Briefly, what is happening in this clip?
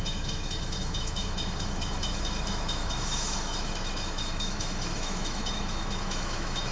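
Railroad grade-crossing bell ringing in a fast, steady pattern over a continuous low rumble.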